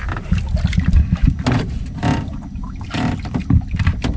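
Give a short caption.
Low steady rumble of wind and water around a small wooden outrigger fishing boat at sea, with scattered knocks and clatter of gear being handled on board.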